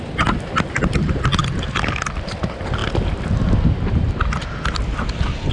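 Irregular close knocks, taps and rubbing of hands on a rain-wet camera as it is picked up and handled, over the hiss of rain.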